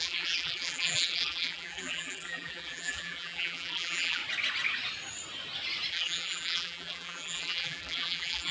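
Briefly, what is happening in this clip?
Wild birds chirping and calling over one another in a steady chorus.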